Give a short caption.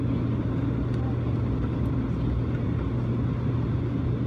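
Steady rumble and low hum of a passenger train in motion, heard from inside its dome car as it runs alongside a container freight train, with a few faint clicks.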